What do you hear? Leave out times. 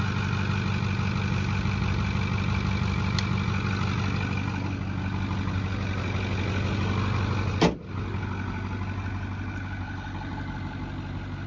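Ford 6.4 L Power Stroke twin-turbo V8 diesel idling steadily under an open hood.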